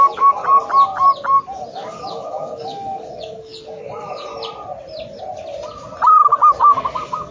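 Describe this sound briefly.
Male zebra dove (perkutut), said to be in strong breeding condition, cooing.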